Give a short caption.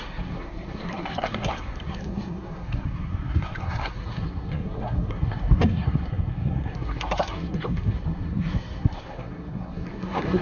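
Small waves slapping against a fishing kayak's hull at sea.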